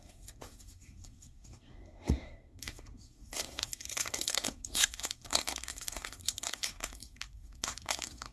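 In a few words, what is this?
card pack wrapper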